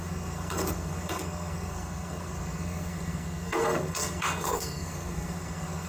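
A metal cooking utensil knocking and clinking against a pan: two light taps about half a second in, then a quick run of four sharper clanks about three and a half seconds in, the first the loudest. A steady low hum runs underneath.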